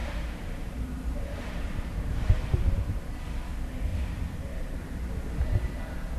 Bolton Hill, Baltimore, MD, USA - Stairway to Narnia
A well known stairwell in Fox Building.
25 September 2016